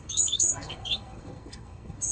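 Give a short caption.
Small aviary finches calling: many short, high chirps coming in quick clusters.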